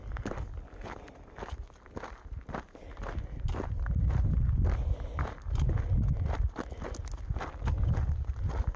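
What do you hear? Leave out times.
A hiker's footsteps crunching on a rocky, gravelly trail at a steady walking pace.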